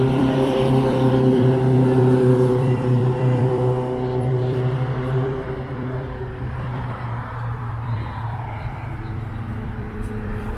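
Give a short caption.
An engine or motor running with a steady low hum of constant pitch.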